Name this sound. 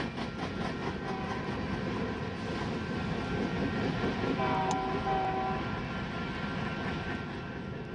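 freight train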